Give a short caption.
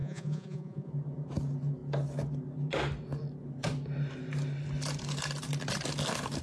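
Trading cards being handled and shuffled.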